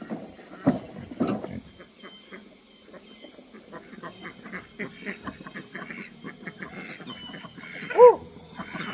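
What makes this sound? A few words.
poultry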